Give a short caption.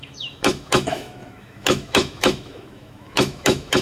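Pliers tapping the metal-capped end of a small chisel's handle, driving its point into a coconut shell to punch a hole.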